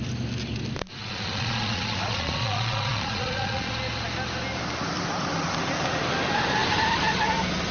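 Van engine running steadily, first heard from inside the cabin as a low drone, which cuts off abruptly about half a second in. The van is then heard from outside driving along the road, with engine hum and road noise.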